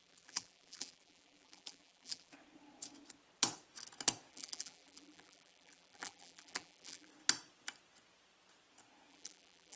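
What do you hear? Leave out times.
Lock pick and tension wrench working inside an Ace five-pin cylinder lock during single-pin picking: irregular sharp metal clicks and ticks as the pick lifts the pin tumblers one by one, a few much louder than the rest.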